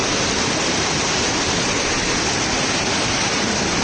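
Rocky mountain stream rushing over and between boulders: a steady, even water noise with no breaks.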